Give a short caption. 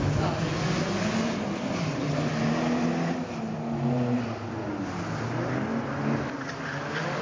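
Drift cars' engines revving up and down over and over as they slide through a coned course, with tyres squealing.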